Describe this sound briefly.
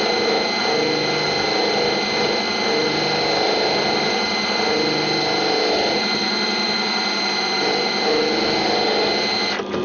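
Metal lathe turning a welded exhaust merge collector in its chuck.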